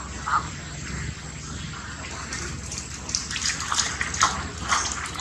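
Macaque moving through shallow water and wet grass: light splashes and rustles, a couple early and a quick run of them in the second half.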